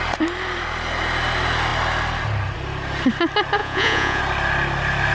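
Quad bike (ATV) engine running steadily as it comes up a snowy driveway, growing louder a little past halfway. A single sharp click comes early, and a quick run of clicks follows about three seconds in.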